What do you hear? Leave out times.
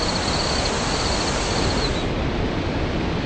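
Countryside ambience.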